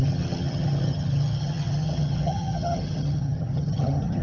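Demolition-derby minivan's engine running steadily, heard from inside the stripped cabin. About four seconds in it revs up and drops back down.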